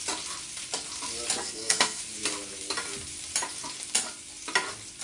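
Ginger and garlic sizzling in hot coconut oil in a frying pan while a metal spoon stirs them, clicking and scraping against the pan many times.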